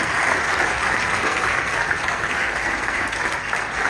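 Audience applauding: many hands clapping in a steady patter that eases off slightly toward the end.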